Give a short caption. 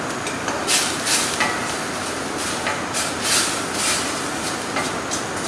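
Wooden spoon stirring a stainless steel saucepan of mushrooms and onions cooking in a little liquid, giving irregular scrapes and knocks against the pan over a steady hiss.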